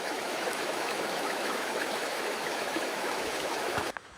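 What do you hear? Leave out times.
A creek's water rushing steadily.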